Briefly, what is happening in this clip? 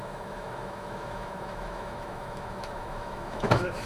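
Road crash on snow: steady driving noise.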